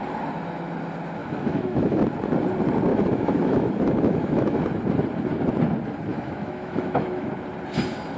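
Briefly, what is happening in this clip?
Heavy diesel engines working: the wheel loader's engine revs up and down in pitch as it lifts a bucket of manure, with the Zetor Crystal 10145 Turbo tractor running alongside.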